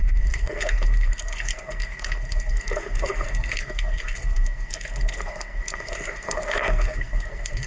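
Scattered light clicks and crackles over a low rumble, with a slightly louder cluster about six and a half seconds in, as a round-framed hand net is worked through shallow river water. A faint steady high tone sits underneath.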